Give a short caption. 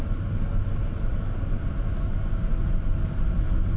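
City bus driving, heard from inside the passenger cabin: a steady low rumble of engine and road noise, with a faint steady whine and a few light clicks.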